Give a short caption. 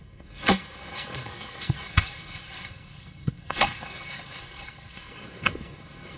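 Bundles of cut rice stalks beaten by hand against a wooden threshing board to knock the grain off.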